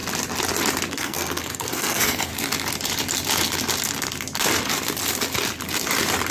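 Clear plastic bag crinkling and rustling as it is handled and pulled open, with louder crackles about four and five and a half seconds in.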